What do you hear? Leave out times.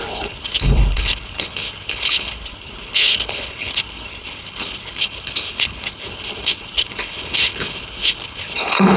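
Small scattered clicks and taps of tweezers and plastic and metal phone parts being handled.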